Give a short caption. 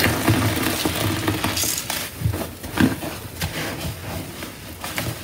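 Soft foam sponges full of mouthwash lather squeezed and kneaded by hand in a stainless steel sink: uneven wet squelching of the foam, with liquid splashing and dripping back into the suds and now and then a sharp click.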